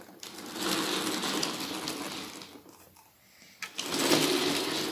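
Clockwork 00 gauge model locomotive running on its track, its spring motor and wheels whirring in two spurts with a short stop between, as the nearly run-down spring gives out and catches again.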